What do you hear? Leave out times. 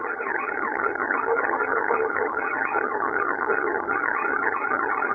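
Police car siren on a rapid yelp.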